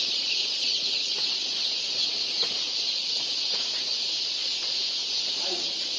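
Steady, high-pitched chorus of many young chicks peeping at once, the calls overlapping into a continuous cheeping.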